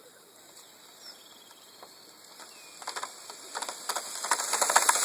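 RC drift car running across asphalt toward the camera, its tyres crackling and hissing over the grit, growing steadily louder from about two and a half seconds in.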